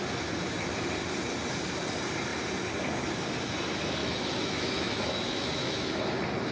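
Electric bone crusher machine running, a steady loud mechanical din with no break.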